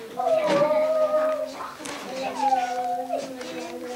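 A child's high voice holding two long sung or crooned notes, the second sliding down before it settles, over a steady low background tone.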